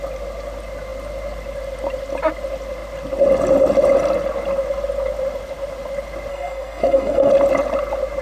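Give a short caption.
Underwater sound of a scuba diver breathing through a regulator.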